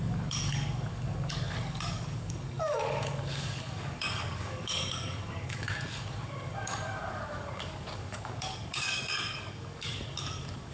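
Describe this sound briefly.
A spoon clinking and scraping against a ceramic bowl as someone eats, in many short, irregular clicks.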